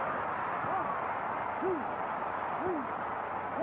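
Boxing crowd cheering and shouting after a knockdown, with a voice calling out about once a second in time with the knockdown count.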